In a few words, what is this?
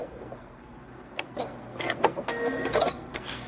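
sewing machine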